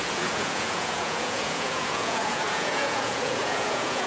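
Steady rushing water in a thermal cave bath, with faint voices of bathers under it.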